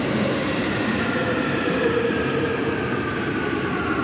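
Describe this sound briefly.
Busan Metro Line 2 subway train running into the station and slowing, its electric motor whine falling steadily in pitch over rolling wheel and rail noise.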